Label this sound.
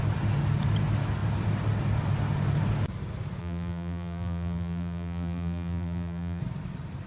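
car engine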